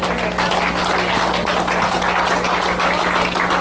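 Scattered clapping from a small audience, many irregular hand claps, over a steady electrical hum.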